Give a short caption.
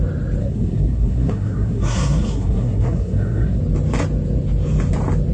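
Dog chewing and mouthing a plush toy on a blanket: faint, scattered rustles and soft clicks.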